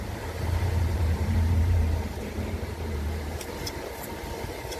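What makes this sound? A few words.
engine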